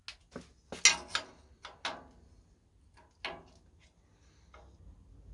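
Irregular sharp clicks and knocks of an aluminium measuring fence being handled and set against the metal table of a Morso mitre guillotine. There are about a dozen strikes, the loudest a little over half a second in.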